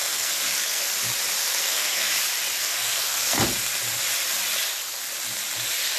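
Marinated chicken strips sizzling in a hot nonstick frying pan on high heat, stirred with a silicone spatula, as the chicken gives off its water. There is a steady hiss throughout and a single knock a little past the middle.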